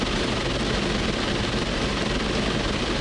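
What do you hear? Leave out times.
Rotating brushes of an automatic car wash scrubbing over the car's body and glass with water spraying, heard from inside the car's cabin as a loud, steady rushing noise.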